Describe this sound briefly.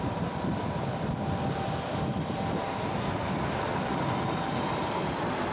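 A tram running past on its tracks amid road traffic: a steady rumble with a faint hum over it.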